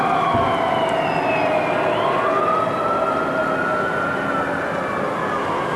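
Emergency vehicle siren wailing, its pitch falling, rising slowly and falling again, over steady city background noise, as units respond to a fire.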